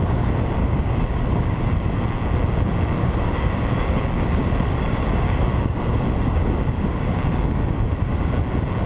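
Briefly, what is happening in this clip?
Motorcycle engine running steadily under way, mixed with heavy wind rush and road noise on a bike-mounted microphone.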